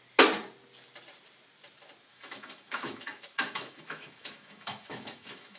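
Knocks, clicks and scrapes of a radiator being worked loose and lifted out of a Jeep Liberty's front end: one sharp knock early, then an irregular run of short clatters and rubbing over the last few seconds.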